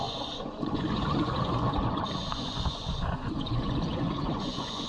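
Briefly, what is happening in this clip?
Scuba diver breathing through a regulator underwater.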